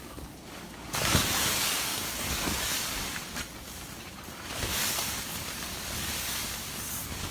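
Blizzard wind gusting against a tent, the fabric hissing and rustling in surges, the strongest starting about half a second in and another shortly after the middle.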